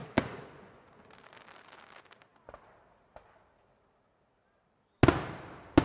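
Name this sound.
fireworks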